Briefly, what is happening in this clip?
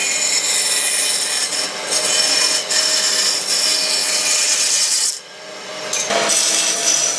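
Scroll saw cutting a curve in a pine board: the blade's rapid strokes rasp through the wood over a steady motor hum.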